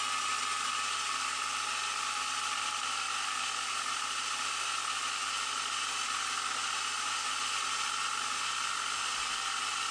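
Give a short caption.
Milling machine spindle running at high speed with a micro drill chuck, a 1/16-inch drill bit boring a pin hole through a steel crankshaft web.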